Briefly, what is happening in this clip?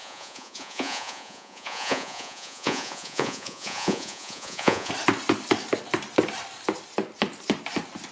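Dense, irregular clicking, tapping and scraping on a hardwood floor from a tortoise's claws and shell and a small remote-control toy truck moving across the boards.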